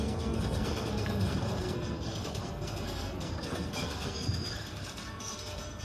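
City bus heard from inside the passenger area, its engine and drivetrain running with a low rumble and a faint whine that falls in pitch during the first couple of seconds as the bus slows to a stop behind a car. Light rattles and clicks of the interior fittings.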